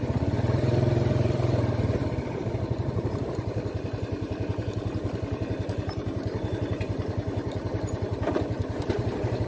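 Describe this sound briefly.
Yamaha motor scooter engine running as it is ridden, revving up and easing off several times.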